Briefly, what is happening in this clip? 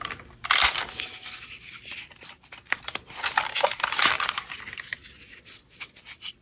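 Plastic Nerf foam-dart blasters being reloaded by hand: a string of separate clicks and clacks with short sliding scrapes as darts are pushed in and priming slides and breeches are worked.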